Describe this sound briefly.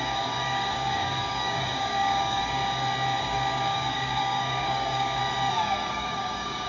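Celestron CGX equatorial mount's motors slewing at full speed to an alignment star, a steady high whine made of many tones.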